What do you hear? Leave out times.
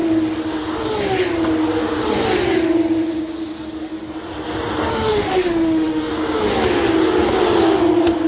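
A stream of Formula 2 cars' turbocharged V6 engines passing one after another at high speed, each engine note dropping in pitch as the car goes by.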